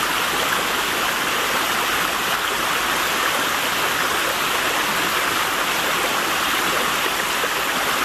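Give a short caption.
River water flowing steadily, an even, unbroken rush of water.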